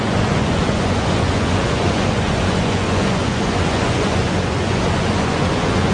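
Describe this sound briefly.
High Force waterfall on the River Tees.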